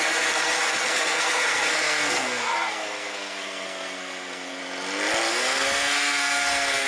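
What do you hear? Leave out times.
Portable fire pump engine running hard at high revs.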